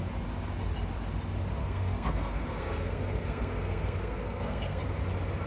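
High-reach demolition excavator's diesel engine running steadily as the machine works, with a few faint knocks from the demolition work.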